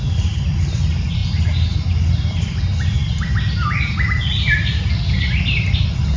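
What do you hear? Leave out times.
Many short bird chirps and calls overlapping throughout, over a steady low rumble and a thin, steady high insect drone.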